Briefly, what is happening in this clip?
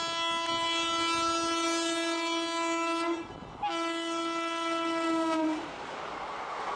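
Express train's horn sounding a long blast, a brief break.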